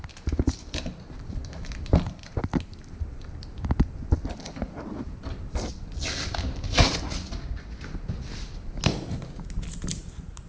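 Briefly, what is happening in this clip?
Packing tape being peeled and ripped off a cardboard box in irregular crackling tears, with rustles and knocks from handling the box.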